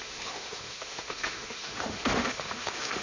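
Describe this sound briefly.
Large banana leaves rustling and crackling as they are pushed over a roof frame of thin poles.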